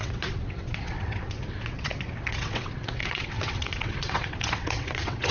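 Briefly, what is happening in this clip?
Thin clear plastic bag crinkling and crackling in irregular bursts as hands open it and work a lump of white air-dry clay out of it.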